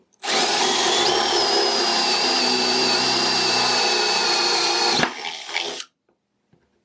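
Corded angle grinder fitted with a drill chuck, drilling a hole in a wooden board. The motor starts about half a second in and runs with a high whine that sinks slightly in pitch while the bit cuts, then it is switched off and winds down.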